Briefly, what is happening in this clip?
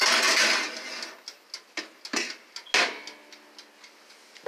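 Kitchen handling noise: a string of light clicks and knocks from a pan and utensils.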